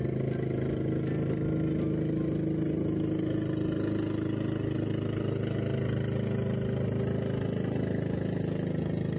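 Engine of a small motorized outrigger fishing boat running steadily as the boat passes close by.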